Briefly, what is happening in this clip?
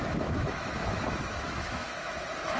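Heavy diesel earthmoving machinery, a dump truck and a bulldozer, running under load.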